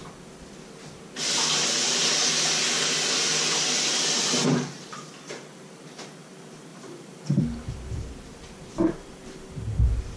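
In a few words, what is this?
water tap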